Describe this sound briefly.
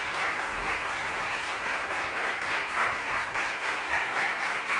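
Audience applause breaking out right after the final chord and running on steadily, with a few short calls rising above the clapping.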